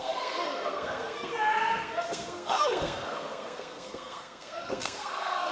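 Several sharp thuds of strikes and body impacts in a pro wrestling ring corner, with shouting voices between them.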